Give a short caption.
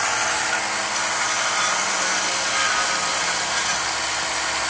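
WEN benchtop belt-and-disc sander running steadily, its motor humming under the grinding hiss of a wooden blank being sanded against the abrasive.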